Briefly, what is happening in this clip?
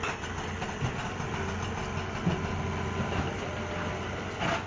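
Diesel engines of crawler excavators running steadily, with scattered sharp clanks and knocks of rock being dug and loaded into a dump truck.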